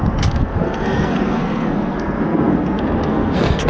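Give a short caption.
Wind buffeting the microphone, a steady low rumble.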